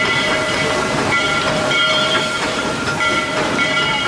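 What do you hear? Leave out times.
Steam locomotive running slowly along the track, heard from its cab: a steady hiss of steam and rattle of the moving engine, with a steady high tone and a recurring high metallic ringing over it.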